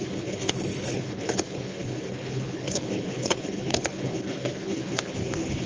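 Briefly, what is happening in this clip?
Kitchen knife slicing red onions on a plate, with scattered sharp clicks as the blade meets the plate, over a steady background hum.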